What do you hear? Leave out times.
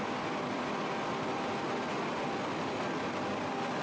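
Industrial spray-drying plant running: a loud, steady rushing hum of fans and air through the ducting, with a few steady tones.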